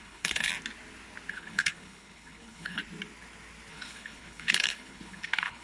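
Hard plastic clicking and rattling from a hand-built Lego candy machine being worked by hand, with a coin pushed through and a gumball dispensed. It comes as five short clatters, the loudest about half a second in and just before five seconds in.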